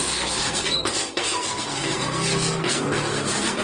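Chalk writing on a chalkboard: a run of short scratching, rubbing strokes with a few light taps of the chalk against the board.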